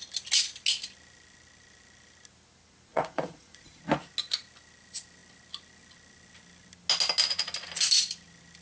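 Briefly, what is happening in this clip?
A pint glass being handled and set down on a bar counter.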